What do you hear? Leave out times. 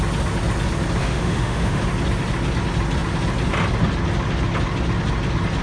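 A heavy engine running steadily at idle.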